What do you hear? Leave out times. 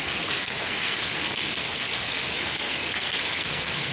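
Heavy rain falling steadily on wet ground and standing floodwater, an even hiss with scattered drops ticking close by.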